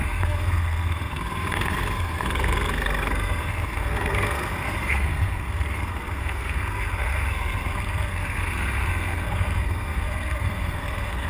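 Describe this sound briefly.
Go-kart engine heard from onboard at racing speed, its pitch rising and falling as the kart brakes and accelerates through corners, over a heavy low rumble from wind on the microphone.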